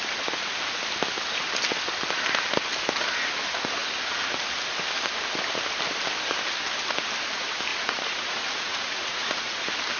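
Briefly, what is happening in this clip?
Heavy rain falling on floodwater and waterlogged ground: a steady, dense patter of countless drops.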